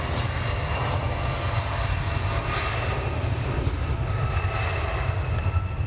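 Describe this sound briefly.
Regional jet's rear-mounted turbofan engines running, a steady rumble under several whining tones that slowly fall in pitch.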